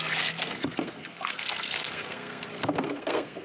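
Sounds on a small fishing boat during fish cleaning: a steady low hum, a rush of noise over the first second, and a few sharp knocks.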